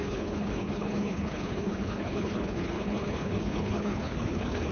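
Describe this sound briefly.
Double-deck TGV high-speed train in a station hall, a steady rumble with a machine hum.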